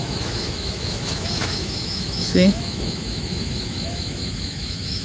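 Crickets chirping in a steady, evenly pulsed trill.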